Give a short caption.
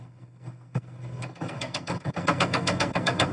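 Cloth rubbed hard over a car headlight's chrome reflector.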